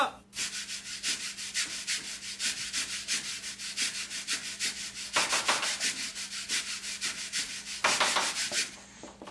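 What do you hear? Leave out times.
Brooms sweeping a tiled floor and a sponge scrubbing a tabletop, played as rhythmic percussion in quick repeated brushing strokes.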